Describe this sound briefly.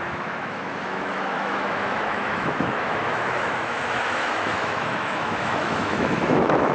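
Outdoor ambient noise: a continuous rushing with a faint low rumble.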